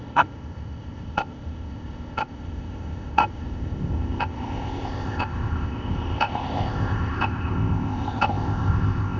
Malmö, Sweden - Red light signal
A classical sound of red light signal for pedestrians, in Sweden.
17 April 2019